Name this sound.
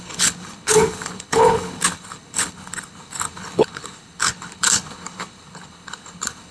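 scissors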